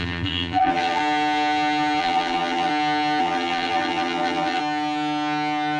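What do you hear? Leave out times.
Indian Railways EMU train rolling slowly with a low rumble.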